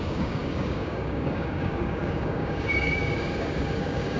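RER commuter train braking as it pulls into the station: a steady low rumble, with a brief high brake squeal about three seconds in.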